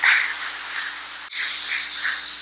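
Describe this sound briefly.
Audience applauding, faint and even.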